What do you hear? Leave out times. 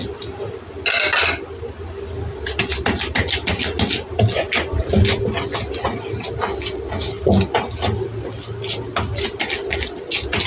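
Oiled hands patting and smoothing over a ball of kneaded naan dough: a run of soft, sticky slaps and small clicks.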